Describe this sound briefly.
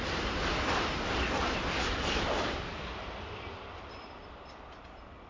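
Shinkansen bullet train passing at high speed.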